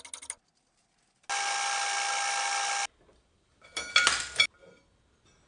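Steel on steel as a welded steel box is turned over and set down on a cast-iron milling machine table: a rapid run of clicks at the start, a steady scraping noise for about a second and a half that stops abruptly, then a short metallic clatter about four seconds in.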